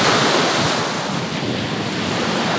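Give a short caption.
Small Mediterranean waves breaking and washing up a sandy beach.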